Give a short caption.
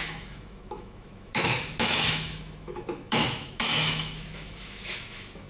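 Hammer blows on a steel screwdriver driven into a gear-shift mechanism clamped in a vise, with sharp metallic strikes and a short ring.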